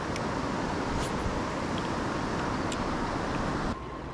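Steady rush of whitewater river rapids, with a few light clicks over it. About three and a half seconds in, the rush drops away to a quieter water sound.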